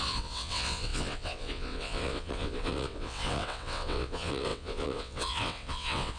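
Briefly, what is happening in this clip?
Shaved ice and frozen ice chunks being chewed close to a clip-on microphone: a steady, dense run of crunches.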